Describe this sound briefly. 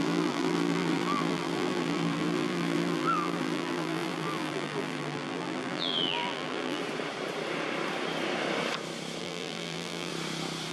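Outdoor background noise, a steady hiss with indistinct distant voices.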